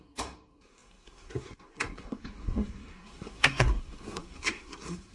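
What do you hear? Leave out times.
Apartment front door being opened, shut and locked with a key: clicks of the lever handle and latch, heavy thumps of the door.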